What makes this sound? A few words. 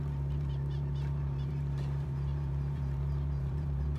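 motorboat engine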